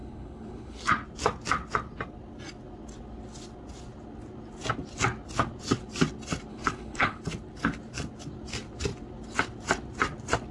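Chef's knife chopping a white onion on a wooden cutting board: four quick strikes about a second in, a pause of nearly three seconds, then a steady run of strikes, about three a second.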